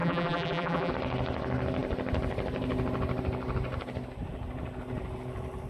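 Helicopter rotor and turbine/engine running with a fast, steady blade beat, fading noticeably about three and a half seconds in.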